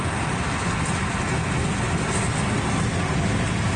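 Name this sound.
car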